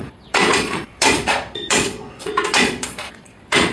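Repeated sharp metallic clanks, each ringing briefly, about two a second. A drum brake return spring is being worked onto its holder clip with a 5/16 wrench, a fiddly fit that takes many tries.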